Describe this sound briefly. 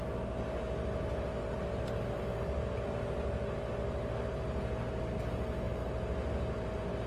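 Steady mechanical hum with one constant mid-pitched tone over a low rumble, unchanging throughout.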